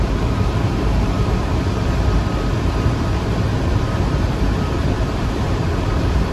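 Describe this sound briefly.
New York City subway train noise.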